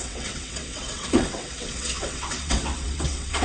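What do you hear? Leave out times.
Close-up eating sounds of crispy fried chicken: small crackles and taps as a piece is handled over a ceramic bowl and bitten and chewed.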